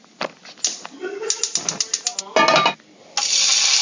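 Gas stove burner igniter clicking rapidly, about ten clicks a second, as the burner knob is turned toward light. Near the end there is a steady hiss.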